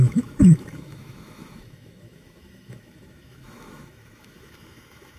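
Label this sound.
scuba bubbles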